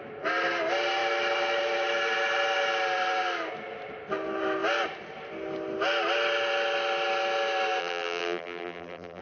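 Whistle of Polson Logging Co. No. 2, a 1912 2-8-2 Mikado steam locomotive, sounding a chord of several notes at once. A blast ends just after the start, then come a long blast, a short one and another long one, with each note bending up as it starts: the long-long-short-long grade-crossing signal. The running train is heard more quietly between blasts and after them.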